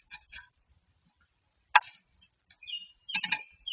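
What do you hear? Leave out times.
Wood duck hens scuffling inside a wooden nest box: a string of sharp clicks and taps against the wood.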